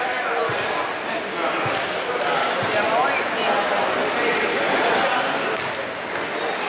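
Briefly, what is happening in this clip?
Spectators chattering in a school gym, with a basketball bouncing a few times on the hardwood floor as it is handed to the free-throw shooter.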